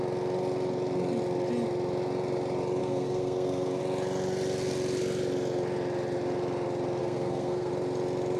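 Gas walk-behind push mower's small engine running at a steady speed while the mower cuts grass.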